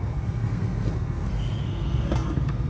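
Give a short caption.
Steady rumble of road traffic, with a few sharp metallic clinks of a steel ladle against steel bowls.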